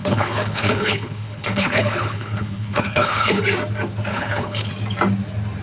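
Steel slotted skimmer scraping and clinking against a non-stick frying pan while lifting fried kurkure strips out of hot oil, with a light sizzle of frying underneath.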